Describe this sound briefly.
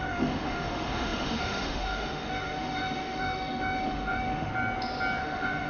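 EF64 electric locomotive hauling a train slowly into a station platform: a steady whine made of several high held tones over a low rumble.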